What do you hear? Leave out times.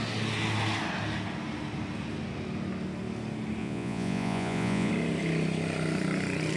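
Motorbike and road traffic going past on the street, engines rising and falling.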